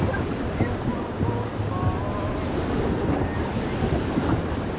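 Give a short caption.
Whitewater of a Colorado River rapid rushing and churning, a steady loud noise of moving water.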